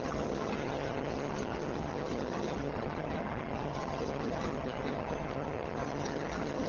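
Busy commercial kitchen noise: a steady, loud roar of cooking burners and extraction, with light clatter of pans and utensils.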